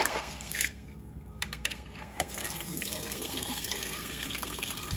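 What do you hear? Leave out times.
Dried pinto beans being swished by hand in water in a plastic bowl, rinsed to wash off their dirt: irregular splashing with the beans rattling against each other.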